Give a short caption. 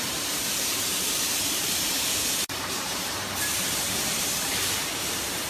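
Steady factory-floor machinery noise, a constant rushing hum that changes abruptly at a few points where the shots are cut.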